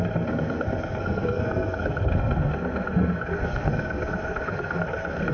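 An engine running steadily, heard underwater: a constant drone with a fast, even pulse, over a low, shifting water rumble.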